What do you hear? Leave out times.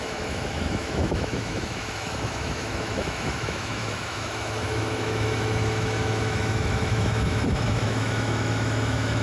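Airport crash fire-rescue truck driving while its roof turret pumps out a high-pressure jet of water, the diesel engine running under pump load beneath a steady hiss of spray.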